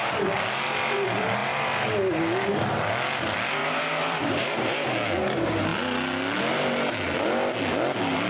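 Mega truck engine revving hard at full throttle, its pitch climbing and falling again and again as the truck tears around a dirt course.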